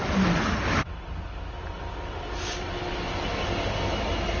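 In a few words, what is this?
train horn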